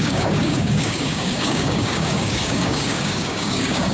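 Tornado winds blowing hard, a loud continuous rumbling rush with the wind battering the microphone.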